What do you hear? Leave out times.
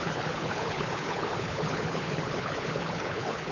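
A small forest stream running over rocks in a little cascade.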